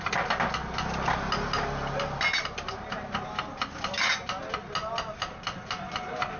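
Knife slicing a red onion against a wooden chopping block: quick, regular chops, about five or six a second.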